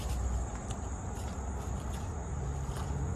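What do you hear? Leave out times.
Insects chirring in a steady high-pitched drone over a low steady rumble, with a few soft footsteps on cobblestones.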